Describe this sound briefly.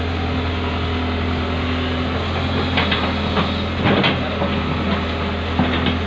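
Diesel engine of a Hitachi crawler excavator running steadily.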